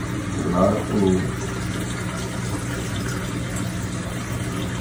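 Steady hum and running-water noise from a marine aquarium's pumps and circulating water. About a second in, a brief human vocal sound rises above it.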